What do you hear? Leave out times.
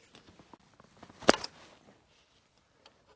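Irregular small clicks and taps of hand tools and parts being handled in a tractor's engine bay.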